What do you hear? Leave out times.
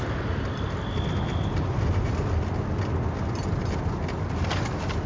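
Steady low rumble of a car driving, engine and road noise heard from inside the cabin.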